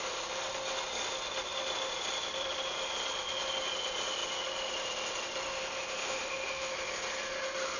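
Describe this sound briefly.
Harbor Freight horizontal metal-cutting bandsaw blade cutting through a mild steel bar under coolant: a steady rasping cut with high ringing tones.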